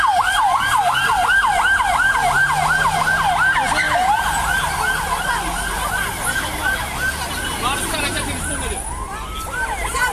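Police van siren on a fast yelp, its wail sweeping up and down about three times a second, fading near the end and starting again.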